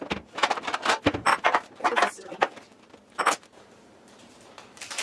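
A run of clicks, knocks and clinks as a kitchen cabinet door and dishes are handled. About four and a half seconds in, a steady rustling hiss begins as a plastic spice packet is handled.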